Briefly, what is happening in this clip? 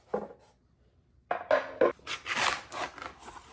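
Bamboo serving tray handled on a stone countertop.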